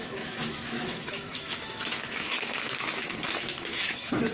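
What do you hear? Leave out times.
Cat chewing treats eaten from a person's palm.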